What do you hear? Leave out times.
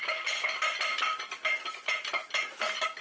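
Metal hand tools clanking and clinking on a workbench as a large pipe wrench is picked up and fitted onto a Stihl cutoff saw.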